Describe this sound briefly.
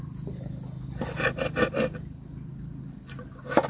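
Hand saw cutting through green bamboo poles with quick back-and-forth strokes.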